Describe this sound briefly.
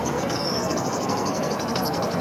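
Pigeon guillemots calling.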